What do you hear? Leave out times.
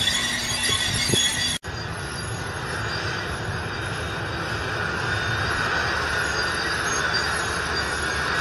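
2019 Case IH Magnum 380 RowTrac tractor's 8.7-litre six-cylinder diesel running under way with a Kuhn Aurock pneumatic seed drill.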